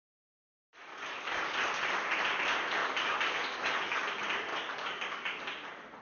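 A small audience applauding, starting suddenly after about a second of silence and dying away near the end.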